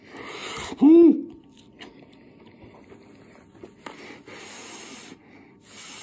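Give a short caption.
A person eating taquitos: faint wet mouth clicks and chewing.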